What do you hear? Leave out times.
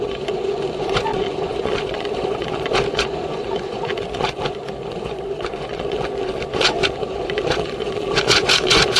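Giant Trance X0 full-suspension mountain bike riding along dirt singletrack: steady tyre and wind noise, with clicks and rattles from the bike over bumps.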